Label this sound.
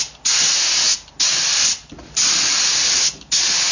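spray gun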